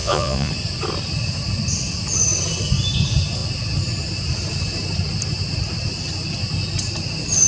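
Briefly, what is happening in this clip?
A steady high buzzing of insects at several pitches, with short chirps now and then over a low rumble.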